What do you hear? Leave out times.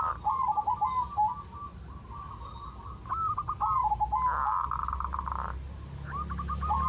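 Male zebra dove (perkutut) giving bursts of rapid, trilling coos.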